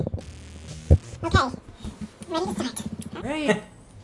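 A woman's speech, with a short low thump at the very start that is the loudest sound.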